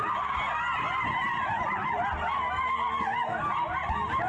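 Many voices whooping and yelping together in a rapid, overlapping chorus of short high calls that rise and fall, the war cries of Papuan traditional dancers.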